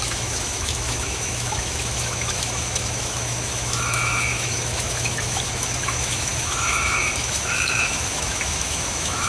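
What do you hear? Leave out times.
Gray tree frogs calling back and forth, which the host takes for Cope's gray tree frog.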